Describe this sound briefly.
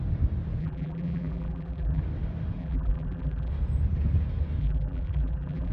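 Steady rumble of road traffic on the nearby road.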